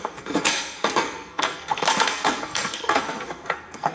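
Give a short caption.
Knife carving a rotisserie chicken in a disposable aluminium foil pan: an irregular run of crunches and crackles as the blade cuts through the bird and presses on the crinkling foil.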